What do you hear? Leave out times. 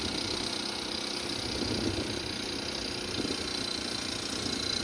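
Motor vehicle running steadily along a road, its engine hum mixed with road and wind noise.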